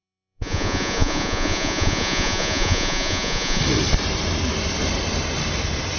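Ground firework fountain spraying sparks with a loud, steady hiss.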